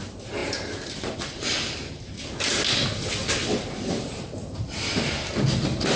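A bundle of bamboo sticks scraping, rattling and knocking as it is forced into the strap of a heavy punching bag: faint, scattered rustles and clicks, the loudest a little before halfway.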